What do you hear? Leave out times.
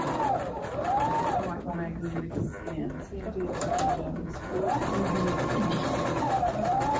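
Electric sewing machine stitching a seam in several runs: two short runs.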